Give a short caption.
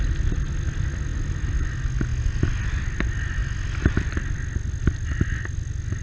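Motorcycle running under way: a steady low engine rumble with road noise, broken by scattered clicks and knocks.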